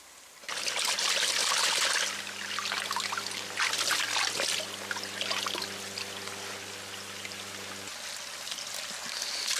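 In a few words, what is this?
pouring water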